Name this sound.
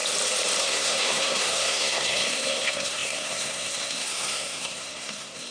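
frying pan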